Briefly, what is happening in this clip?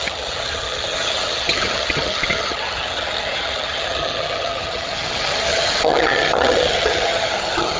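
Rice sizzling as it goes into hot ghee with fried potatoes, peas and soya chunks in a pressure cooker, stirred with a spoon that clicks and scrapes against the pan.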